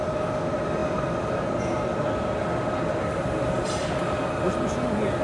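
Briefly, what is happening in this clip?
TRUMPF TruPrint 3000 laser metal fusion printer running during a build, a steady mechanical hum with a constant high tone.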